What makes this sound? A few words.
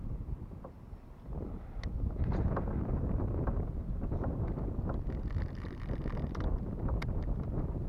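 wind noise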